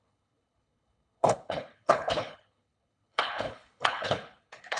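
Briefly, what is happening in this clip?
Kitchen knife chopping watermelon radish on a wooden cutting board: sharp knocks of the blade on the board in three short bursts of quick strokes.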